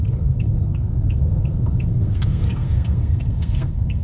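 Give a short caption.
Car cabin rumble while driving slowly on a snow-covered road.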